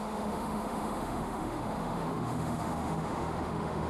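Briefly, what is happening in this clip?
Diesel multiple unit engines idling at a station platform: a steady low rumble with a hum of engine tones.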